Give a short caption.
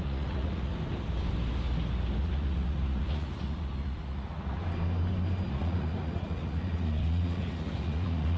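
Diesel engine of a tracked, high-rail rail-threading machine running steadily.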